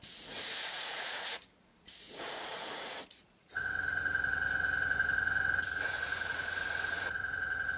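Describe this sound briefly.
Airbrush spraying in short bursts of hiss as the trigger is pressed and released.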